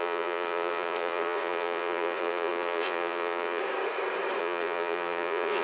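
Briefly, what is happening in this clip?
Steady background hum and hiss, with a few faint clicks and scrapes from a metal spatula prying a glued blush pan out of its compact.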